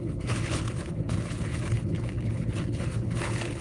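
Pink tissue-paper gift wrapping crinkling and rustling irregularly as it is unwrapped by hand.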